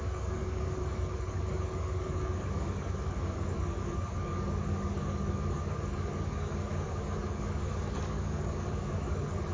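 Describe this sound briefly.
First Wessex bus 32329 on the move, heard from inside the passenger saloon: a steady low engine drone with road noise, and engine tones that shift in pitch a few times as the bus changes speed.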